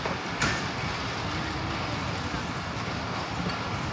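Passenger train in motion, heard from the carriage doorway: the steady running noise of the coaches on the track, with one sharp click about half a second in.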